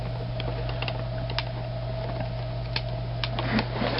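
A steady low hum with a faint higher steady tone, and irregular light clicks scattered through it, a few more of them near the end.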